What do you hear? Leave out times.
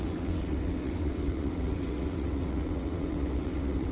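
A train of cement tank wagons standing at the station with its diesel locomotive running, a steady low hum throughout.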